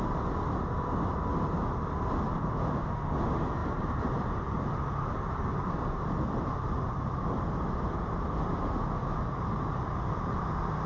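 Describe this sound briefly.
Motorcycle running through city traffic: a steady engine and road noise.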